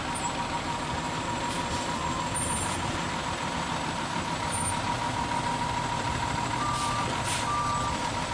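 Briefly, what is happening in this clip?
Front-load garbage truck's diesel engine running as it manoeuvres.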